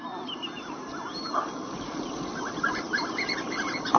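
An insect's high-pitched, continuous buzz starts just after the beginning, swells over about two seconds and then holds steady as the loudest sound. Birds chirp faintly underneath.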